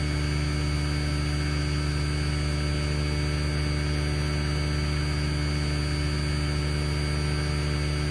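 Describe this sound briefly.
Steady low electrical hum with several evenly spaced tones, and a faint high whine above it.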